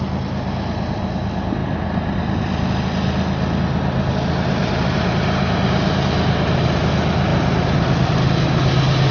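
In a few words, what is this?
freight train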